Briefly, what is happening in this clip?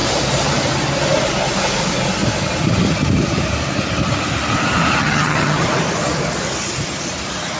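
Road traffic passing close on a wet road: engines of motorcycles and trucks.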